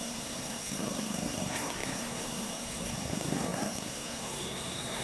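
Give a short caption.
Domestic cat purring softly, the purr swelling and fading with each breath, while she lies resting between labour contractions.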